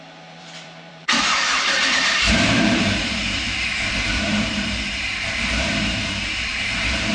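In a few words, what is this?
car engine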